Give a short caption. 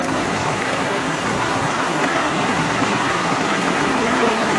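Diesel engines of farm tractors, among them a New Holland TS100, running steadily as the tractors drive slowly past one after another.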